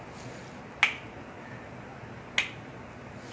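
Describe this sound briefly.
Plastic rocker switches on an electrical switchboard being flipped by hand.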